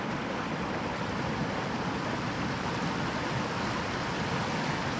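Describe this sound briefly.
Steady rush of flowing stream water breaking around rocks, with a faint click or two.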